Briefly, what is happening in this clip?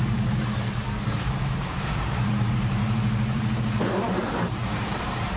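Dodge Durango engine running at a steady hum, heard from inside the cabin while driving on wet roads, with a haze of rain and tyre noise.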